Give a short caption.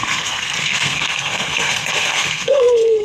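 Coffee bush leaves and branches rustling as a young macaque clambers down through them.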